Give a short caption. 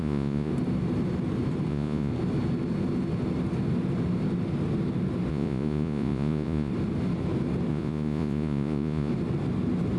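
Cabin noise of a Boeing 767-300 taxiing, heard from inside the cabin: a steady low rumble of the jet engines at taxi power.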